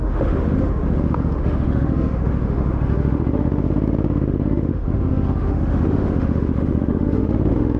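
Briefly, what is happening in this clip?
Honda CRF1100L Africa Twin's parallel-twin engine running steadily at low speed as the bike climbs a loose, rocky gravel track. Stones knock and rattle under the tyres now and then, and the engine note dips briefly a few times.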